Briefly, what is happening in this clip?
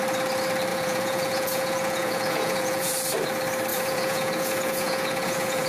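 Sheet-feeding machine with a roller conveyor running, a steady hum at one constant pitch with light scattered clicks.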